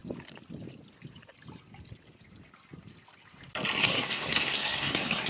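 Milk poured in a stream from a metal bowl into a metal basin already holding milk, splashing as it lands. The pouring starts suddenly about three and a half seconds in; before that there are only faint small sounds.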